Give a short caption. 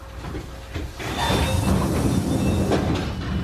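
A stopped electric train's steady hum.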